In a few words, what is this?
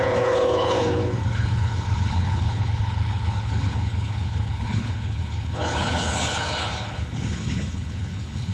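freight train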